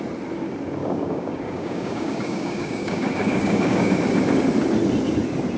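VelociCoaster's Intamin steel roller coaster train rushing past on its track close by: a rumbling noise that builds to its loudest about three and a half to four and a half seconds in, with a thin high whine partway through.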